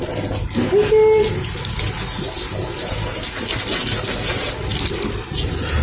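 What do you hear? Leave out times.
Water running from a garden hose over a wet long-haired cat and splashing onto concrete while its fur is rubbed by hand.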